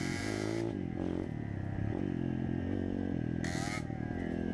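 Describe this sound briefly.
Pit bike engine being ridden hard: it revs up with the pitch climbing, eases off as the throttle closes, and pulls up again, several times over.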